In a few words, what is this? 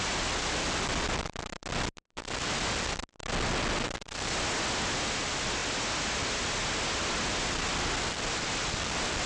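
radio static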